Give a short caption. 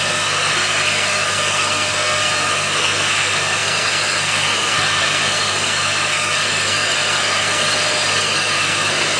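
Ultenic P30 Combo pet-grooming vacuum running steadily while its brush head is worked through a dog's coat: an even rush of air with a steady motor whine.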